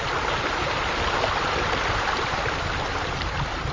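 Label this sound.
rushing noise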